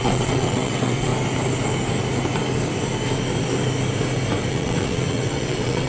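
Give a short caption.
Handheld gas blowtorch burning steadily, its flame a continuous hiss as it browns Italian meringue, over a steady low hum.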